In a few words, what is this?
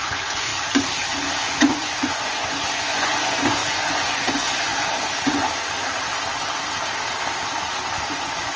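frying food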